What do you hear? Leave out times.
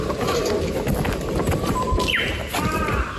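Birds calling.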